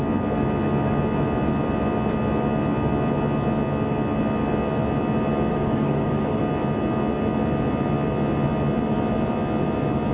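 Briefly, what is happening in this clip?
Steady cabin noise inside an Airbus A320 during the climb after takeoff: the jet engines and airflow make an even rushing drone with several steady humming and whining tones over it.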